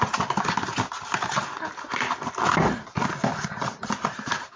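Cardboard box being handled and opened by hand: irregular clicks, taps and rustling of the cardboard and its paper inner wrapper, with a louder knock about halfway through.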